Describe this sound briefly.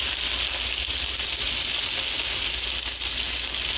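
Chicken skewers sizzling on a hot electric contact grill, a steady hiss with fine crackles.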